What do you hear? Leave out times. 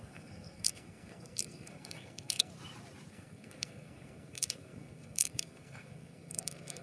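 Small polished stones clicking and clinking as they are picked out of loose, dry gravelly dirt and gathered in a hand: scattered single clicks.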